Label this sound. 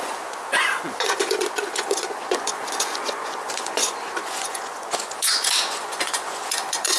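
dishes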